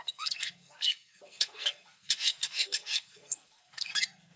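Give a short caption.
Asian glossy starling (cucak keling) singing steadily.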